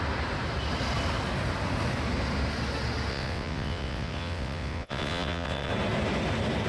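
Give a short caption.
Road traffic noise.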